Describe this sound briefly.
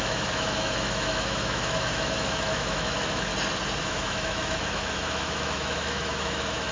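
Bosch WAT28370GB front-loading washing machine in its intermediate spin: the drum and motor run with a steady hum and a faint whine.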